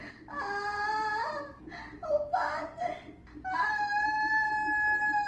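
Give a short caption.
A woman in labour crying out in pain.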